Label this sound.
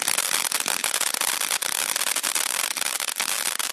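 firework fountain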